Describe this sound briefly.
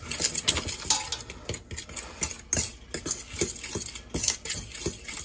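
A fork stirring dry fish-fry breading mix in a stainless steel pot, making light, irregular clicks and scrapes against the metal.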